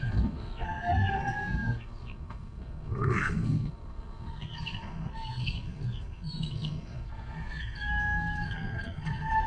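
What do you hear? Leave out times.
Birds calling in the background: many quick high chirps, mixed with longer gliding calls that come and go, over a steady low rumble.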